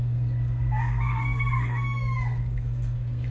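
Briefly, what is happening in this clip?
Steady low hum of the aquarium's water pump.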